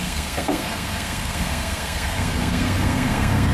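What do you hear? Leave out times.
Raw chicken tipped from a plastic tub into a hot wok of vegetables, with faint sizzling and a few light knocks.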